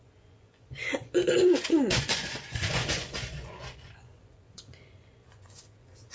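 A woman coughing and clearing her throat about half a second in, a short voiced sound followed by a few rough, noisy coughs.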